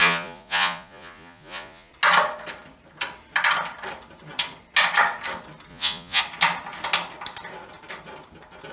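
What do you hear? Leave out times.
Ratchet of a click-type torque wrench set to 10 N·m, worked back and forth in short strokes to tighten M8 bolts.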